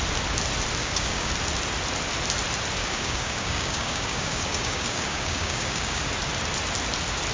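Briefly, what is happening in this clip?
Steady rain on window glass: an even hiss of many small drops striking the pane.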